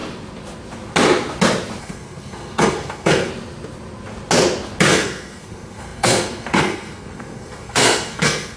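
Gloved punches landing on a partner's covering arms: sharp slapping impacts in pairs about half a second apart, a new pair every second and a half or so.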